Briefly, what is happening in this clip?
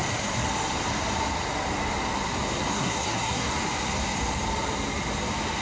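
Steady mechanical hum and hiss of running machinery, with a faint high whine over a low rumble.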